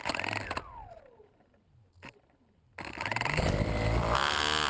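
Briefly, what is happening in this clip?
A PVC quadcopter's electric motors and propellers spin up in two short erratic bursts while it sits in the grass.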